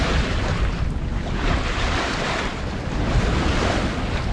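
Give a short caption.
Wind buffeting the microphone and water rushing along the bow of a sailboat under sail.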